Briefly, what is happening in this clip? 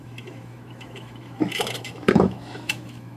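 Small metallic clicks and clinks of needle-nose pliers gripping and working the tab of a coiled steel typewriter mainspring, which is not bending.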